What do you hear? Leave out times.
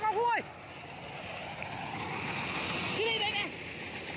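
Combine harvester cutting rice.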